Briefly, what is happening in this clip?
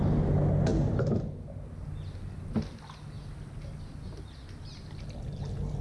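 Low rumble of traffic crossing the concrete highway bridge overhead.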